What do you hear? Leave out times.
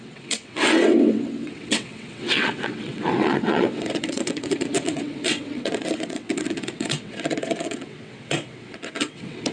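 Small magnetic balls clicking and snapping together in quick, irregular clicks as rows and slabs of them are pressed into place, with the balls rubbing and scraping against each other and the tabletop.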